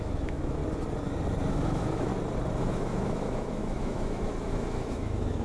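Bajaj Dominar 400's single-cylinder engine running steadily under way, heard from the rider's seat mixed with wind rumble on the microphone. A single sharp click near the end.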